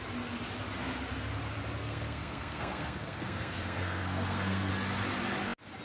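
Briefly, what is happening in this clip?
Bus engine running with road noise, heard from inside the cabin of the moving bus.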